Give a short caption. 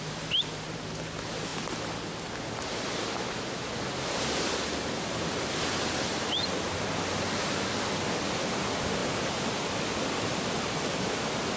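Steady rushing of a waterfall.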